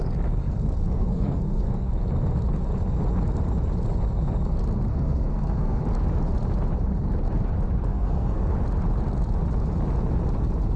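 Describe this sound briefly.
Wind buffeting the microphone of a bike-mounted camera on a fast bicycle descent. It is a loud, steady, low rumble with no let-up.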